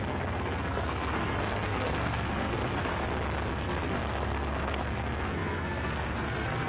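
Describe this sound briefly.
Diesel locomotive hauling a passenger train into a station.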